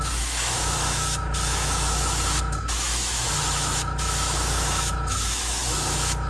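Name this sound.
airbrush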